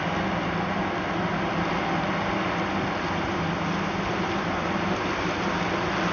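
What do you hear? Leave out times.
A boat's engine running steadily with a constant low hum, over a continuous rush of water.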